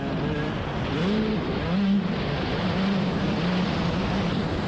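Dirt bike engines running on a motocross track, their pitch rising and falling in short revs as the riders work the throttle, over a steady background rush of noise.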